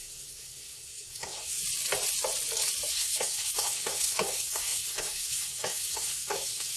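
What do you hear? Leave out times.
Sliced onions sizzling as they fry in a non-stick pan, stirred with a wooden spoon.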